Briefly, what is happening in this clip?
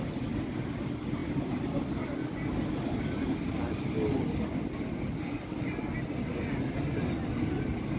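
Outdoor city ambience: a steady low rumble with faint, indistinct voices in the background.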